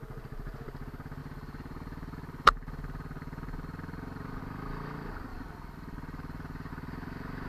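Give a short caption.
Yamaha WR250R's single-cylinder four-stroke engine running under way.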